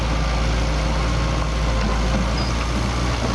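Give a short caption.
Diesel engine of a Komatsu D21P crawler bulldozer running steadily under work, with a faint wavering whine above the engine note.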